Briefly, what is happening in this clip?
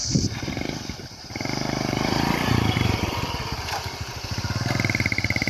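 Bajaj Kawasaki 4S Champion's single-cylinder four-stroke motorcycle engine running.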